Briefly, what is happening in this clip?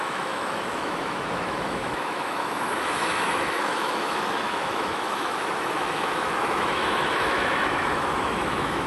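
Turbofan engines of a taxiing Embraer 190 airliner.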